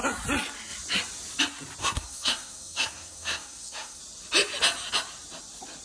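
A Maltese dog panting in short, quick breaths while excited, with scattered clicks and rustles.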